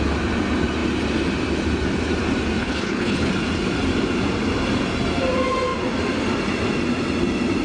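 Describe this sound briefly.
Container wagons of a freight train rolling past on jointed track, a steady clatter of wheels on rails with a few brief wheel squeals.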